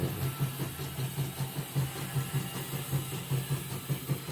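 CNY E960 embroidery machine stitching a test design with its casing off, a steady low pulsing hum. Freshly fitted with a new shuttle hook and inner rotary hook, it runs smoothly.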